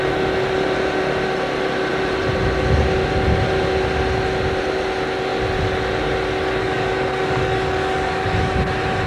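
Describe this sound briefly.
Tractor running steadily while driving a grain auger, a constant machine hum over an uneven low rumble.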